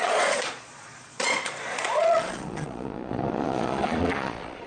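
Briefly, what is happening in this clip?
Skateboard wheels rolling on a concrete bowl.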